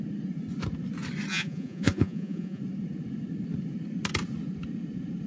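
Plastic CD jewel case being handled: a short scrape as it is picked up off the table about one and a half seconds in, then two pairs of sharp plastic clicks as it is turned on edge and flipped over. A steady low hum runs underneath.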